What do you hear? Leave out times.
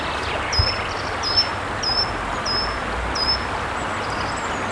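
Steady rush of water along a pebbly shore.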